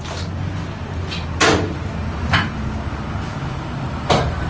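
A cleaver and pieces of lamb knocking on a wooden log chopping block: five irregular sharp strikes, the loudest a little under 1.5 seconds in, over a steady low hum.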